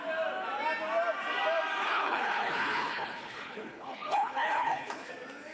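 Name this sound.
wrestling ring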